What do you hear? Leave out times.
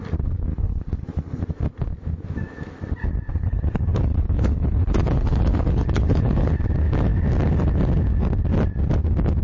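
A vehicle driving through an unlit rock tunnel: a loud low rumble of engine and tyres, with many knocks from the rough road surface.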